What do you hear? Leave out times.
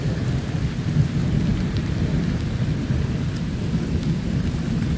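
Long rolling rumble of thunder from a weakening night storm.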